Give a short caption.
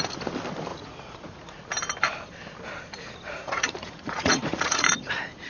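Soldiers moving through undergrowth: grass rustling, footsteps, and rifles and gear clinking in scattered short clicks and crackles.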